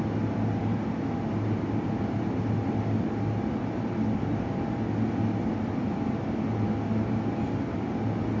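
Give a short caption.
A machine running steadily: a constant low hum with fainter higher whining tones, unchanging throughout.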